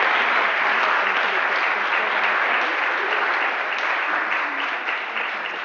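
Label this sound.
applause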